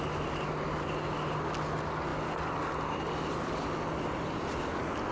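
Steady rush of water flowing through a spillway channel, with a low steady hum underneath that stops near the end.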